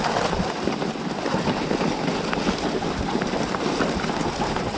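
Skis sliding over packed snow at speed, a steady rushing noise with many small crunches and clicks.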